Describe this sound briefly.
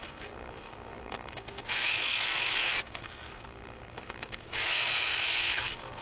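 Small high-speed drill spindle on a lathe toolpost drilling radial holes in a metal part.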